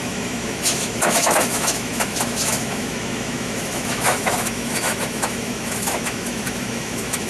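Handling noises from working on a large steel plate while measuring and marking it out: scattered taps, knocks and rubs, with a quick cluster of about three louder knocks about a second in, over a steady low hum.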